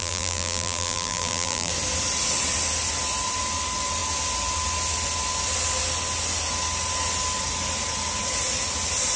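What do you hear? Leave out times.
A steady hiss.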